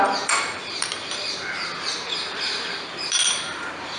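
Steel spoon clinking against a glass tumbler as soaked sabja seeds are spooned in. There is a sharp clink about half a second in, another near one second, and a quick cluster of clinks a little past three seconds.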